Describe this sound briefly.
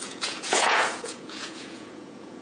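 Paper pages of a ring binder being turned by hand: two short rustling swishes.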